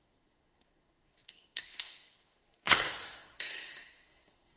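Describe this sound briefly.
Wire cutters snipping the thin balance-lead wires of a BMS harness: about six sharp snaps, in rough pairs.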